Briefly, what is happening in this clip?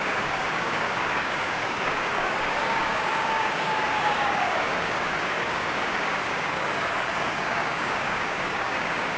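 Opera house audience applauding steadily after an aria, with a few voices calling out over the clapping now and then.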